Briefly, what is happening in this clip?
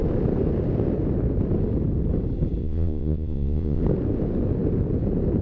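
Wind rushing over a hang glider in flight, buffeting the wing-mounted camera's microphone: a loud, steady low rumble.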